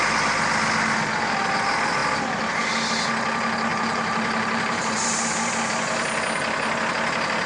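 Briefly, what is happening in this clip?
Caterpillar 966D wheel loader running, its diesel engine and drivetrain heard close up at the wheel and axle, which are being checked for a differential noise. A steady mechanical din with a few short hisses.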